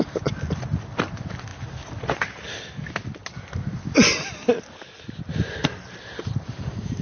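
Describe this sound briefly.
A man straining and grunting as he pulls himself out of creek mud, with scattered scuffs, rustles and snaps of grass, roots and dirt on the bank.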